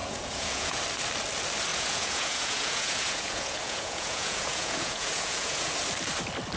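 Steady outdoor ambience hiss, like light rain, swelling for about a second near the middle, with one faint click about a second in.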